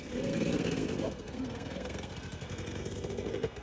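An enduro motorcycle engine running close by. It comes in just after the start, is loudest in the first second, eases off, and drops away shortly before the end.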